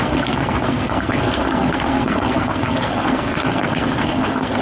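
A pot of sinigang na tilapia broth boiling on the stove: a steady bubbling with many small irregular pops. A single sharp knock sounds right at the start.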